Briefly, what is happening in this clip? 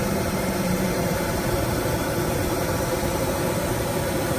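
National Optronics 7E patternless lens edger running, its edging wheel spinning against a clamped lens under water spray, making a loud steady whir and hiss.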